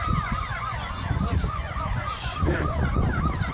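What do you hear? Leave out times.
Several emergency sirens sounding at once, their fast rising-and-falling wails overlapping, over a low rumbling noise.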